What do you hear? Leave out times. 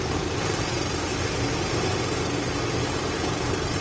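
Several jackhammers hammering at once in a continuous loud din.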